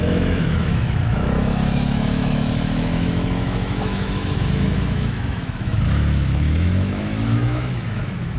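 Engine of a passing motor vehicle, running loud, its pitch falling slightly and then rising again as it accelerates.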